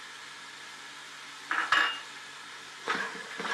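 Chicken and vegetables sizzling in a frying pan, then a utensil clattering and scraping against the pan as they are stirred. The loudest knock, with a short metallic ring, comes about one and a half seconds in, and more scrapes follow near the end.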